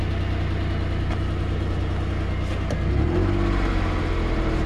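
A 1987 Acura Legend's 2.5-litre V6 running at idle, heard from inside the cabin. About three seconds in, the engine speed rises and then holds steady at the higher revs.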